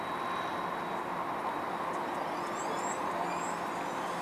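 CH-77 Ranabot light helicopter in flight, its engine and rotor making a steady drone.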